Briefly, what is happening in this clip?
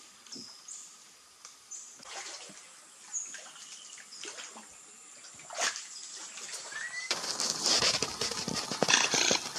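Tropical forest ambience.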